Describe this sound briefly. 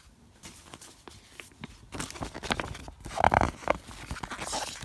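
Paper documents and a plastic sheet protector being handled and rustled.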